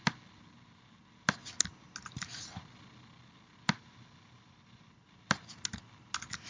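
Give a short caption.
Computer mouse clicks and keyboard key presses.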